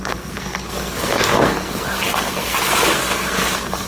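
Rustling of a nylon rain jacket and a backpack as the backpack is handled and slung onto the shoulders, in soft uneven swells with the loudest about one and a half seconds in.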